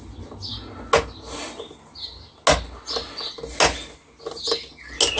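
Small screwdriver working screws out of a two-stroke blower vac's plastic housing: several sharp clicks a second or so apart, with faint squeaks between them.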